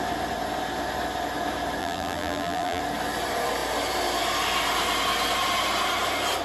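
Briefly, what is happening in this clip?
SKIL 9-inch benchtop bandsaw starting up and running with a steady motor whine.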